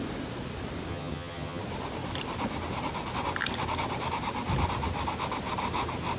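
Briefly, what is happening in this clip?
Green coloured pencil scratching faintly across an index card in a run of short shading strokes, colouring in a leaf.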